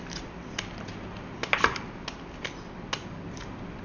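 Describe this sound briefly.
Kitchen knife shaving thin slivers off a raw bamboo shoot held in the hand.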